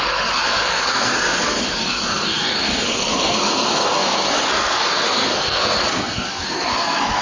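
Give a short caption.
Self-service car-wash air dryer blowing a powerful stream of air through its hand-held nozzle onto a wet electric scooter: a steady rush of air that swells and eases as the nozzle is moved around.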